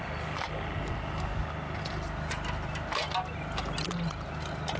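Cooked lobster shells being cracked and pulled apart by hand: a handful of sharp cracks and snaps, the loudest a close pair about three seconds in, over a steady low hum.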